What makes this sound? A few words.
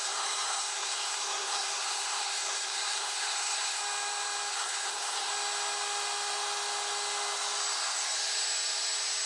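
router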